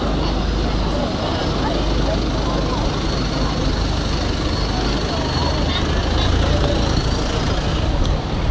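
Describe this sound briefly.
Busy city street ambience: road traffic running steadily, with voices of passers-by talking in the background.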